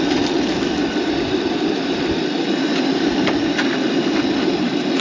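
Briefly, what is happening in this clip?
Propane camp stove burner running with a steady roar while ground meat sizzles in a frying pan, with a few sharp pops.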